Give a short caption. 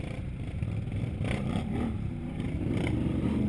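Can-Am Outlander XMR 1000R's V-twin engine running at low speed through deep mud, its note rising and falling with the throttle.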